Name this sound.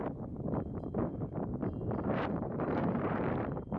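wind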